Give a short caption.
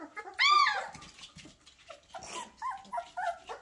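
A litter of 19-day-old Goldador puppies giving high, squeaky little barks and whimpers as they play.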